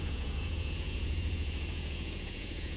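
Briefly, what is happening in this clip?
An engine running steadily at a low, even speed, with a rapid low pulsing beat.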